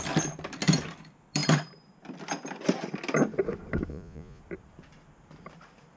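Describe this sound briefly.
Handling noise from a small action camera held against a fleece jacket: irregular rubbing, rustling and clicks as it is moved and repositioned.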